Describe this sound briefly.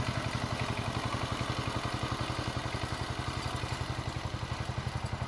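Kamco 12 hp power tiller's single-cylinder diesel engine running steadily with a rapid, even chug as it pulls its rotary tiller through wet mud.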